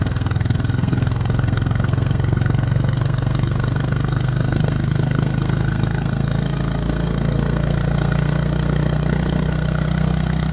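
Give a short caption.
Royal Enfield Classic 350's single-cylinder engine running through its stock exhaust while riding, a steady low beat.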